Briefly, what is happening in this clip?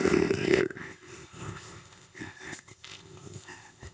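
Leopards growling as a mating ends and the pair separate.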